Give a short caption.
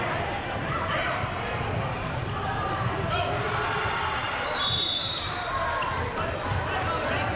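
Basketball game in a large, echoing gym: the ball bouncing on the hardwood court under a steady murmur of indistinct voices from players and spectators, with a few brief high squeaks.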